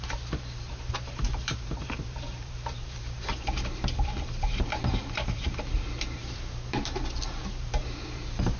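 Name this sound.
parts handling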